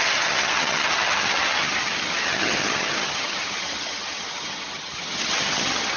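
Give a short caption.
Surf washing on a beach.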